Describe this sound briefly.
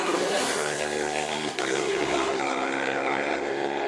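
Racing motorcycle engines at high revs.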